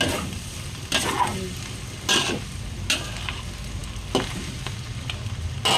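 Metal spatula scraping and knocking against a stainless steel wok during stir-frying, about seven sharp scrapes at uneven intervals over a steady sizzle. The food is sticking and browning on the bottom of the pan.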